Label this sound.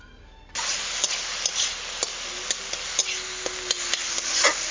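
frying food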